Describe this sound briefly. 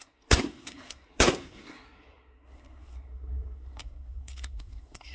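Four 12-gauge blasts from a 1972 Ithaca Model 37 Featherlite pump shotgun.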